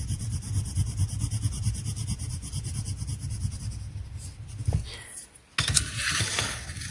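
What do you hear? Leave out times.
Colour pencil scratching on paper, writing colour names on a swatch chart in small strokes, with a few louder scrapes against the sheet.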